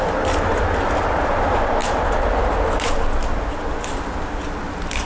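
Basil leaves being plucked off their stems close to a clip-on microphone: leaf rustling with five crisp snaps, about one a second, over a steady low rumble and hiss.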